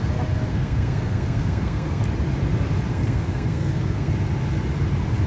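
Steady low outdoor rumble of background noise, with no distinct events.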